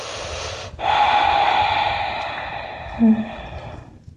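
A woman's deep, audible breath: a sharp inhale lasting about a second, then a long exhale that fades over about three seconds, with a brief voiced sound near its end.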